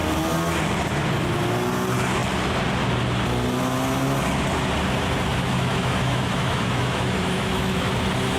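Ford Focus RS MK3's turbocharged 2.3-litre four-cylinder, fitted with an Armytrix exhaust, running loud and steady under way, heard from inside the cabin in a tunnel. Its note rises a little several times.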